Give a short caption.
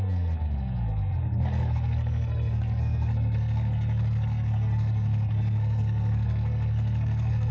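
Twin-turbo V6 of an Alfa Romeo Giulia Quadrifoglio, breathing through an Akrapovič Evolution exhaust with open downpipes, starts with a loud flare and settles to a steady idle.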